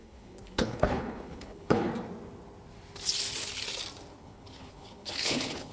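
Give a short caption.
Wood-burning stove's glass-fronted door swung shut and latched against its newly fitted rope seal.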